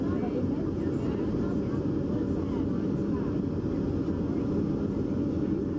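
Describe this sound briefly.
Steady cabin drone of a jet airliner on its descent to land, heard from inside the passenger cabin: engine noise and rushing air, with a few steady hums beneath the roar.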